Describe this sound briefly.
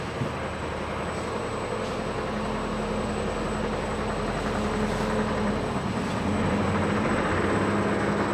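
Three-phase AC electric motor on a variable-frequency drive spinning the converted car's drivetrain forward with the wheels off the ground.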